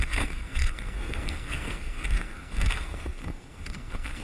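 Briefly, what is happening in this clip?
Snowboard riding down through deep powder snow: a steady rush of snow against the board, broken by several sharp knocks as the board and camera mount jolt over bumps.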